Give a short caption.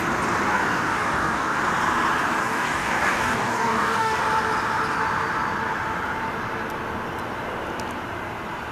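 Steady outdoor rumble of city traffic and rail-yard noise, with faint whining tones that come and go.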